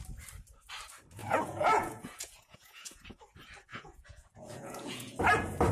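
Dogs barking in two loud bouts, one about one and a half seconds in and one near the end, with fainter short yaps and scuffles between.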